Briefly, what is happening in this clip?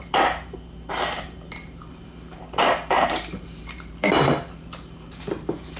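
Glass clinking at close range: ice and a straw rattling in a nearly empty smoothie glass and glasses knocked and set down, in about fifteen sharp clinks, several ringing briefly.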